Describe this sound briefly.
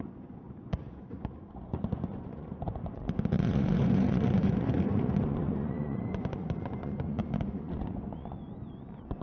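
Aerial firework shells bursting in a steady run of sharp bangs and crackle.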